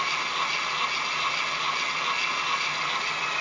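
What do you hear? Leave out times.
Gauge 1 model of an E 71 electric locomotive running on a roller test stand. Its ESU LokSound decoder plays a steady electric-locomotive running whine over the whirr of the model's gears and rollers.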